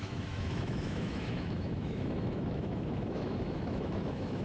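Steady wind rumble buffeting a camcorder's microphone during a chairlift ride.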